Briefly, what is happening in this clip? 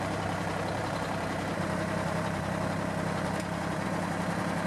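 John Deere 955 compact tractor's three-cylinder diesel engine running steadily at idle.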